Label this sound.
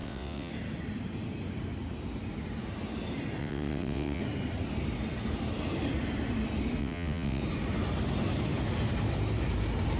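freight train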